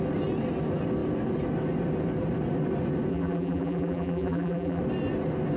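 Steady cabin noise inside a jet airliner: an even, low roar of engines and rushing air, with a few faint steady hum tones in it.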